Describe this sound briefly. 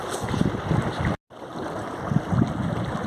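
Water rushing and slapping along the hull of an inflatable dinghy under way, with wind buffeting the microphone in irregular low thumps.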